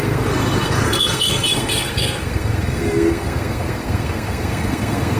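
Street traffic noise with a steady low engine rumble, and a high-pitched horn beeping in rapid pulses for about a second, starting about a second in.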